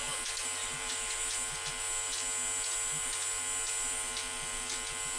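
Steady electrical mains hum with many overtones, with faint irregular clicks about two or three a second: interference on the audio line.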